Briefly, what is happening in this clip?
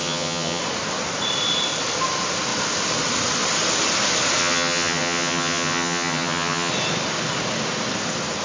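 Road traffic driving through a flooded street: motorcycles, cars and a bus splashing and hissing through standing water in a steady rushing noise. A few short, faint high tones come and go within it.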